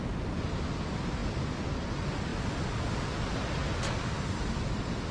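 Loud, steady rushing of whitewater, a mountain stream and waterfall pouring through a narrow rock gorge.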